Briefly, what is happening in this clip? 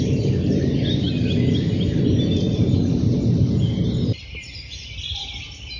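Dawn chorus in woodland: many songbirds singing at once in overlapping high chirps and trills.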